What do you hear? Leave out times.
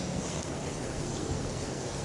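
Steady outdoor background noise with a low hum, faint scattered clicks and rustles, and a few faint bird chirps.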